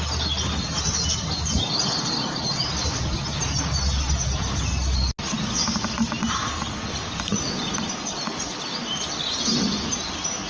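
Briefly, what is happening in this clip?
Small songbirds chirping and calling over steady outdoor background noise, with short high notes scattered throughout.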